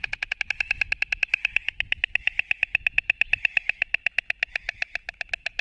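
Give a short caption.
White stork clattering its bill.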